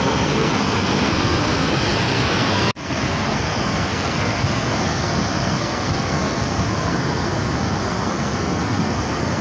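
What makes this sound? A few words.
river weir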